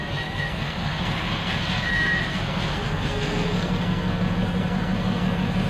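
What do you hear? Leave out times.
EMD SW1200 diesel switcher locomotive running as it moves slowly past with loaded lumber flatcars: a steady, pulsing engine rumble that grows louder as it nears.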